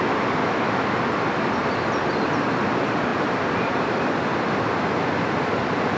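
Steady outdoor rushing noise, even and unchanging, with no pitch or rhythm. A few faint high chirps sound about one and a half seconds in.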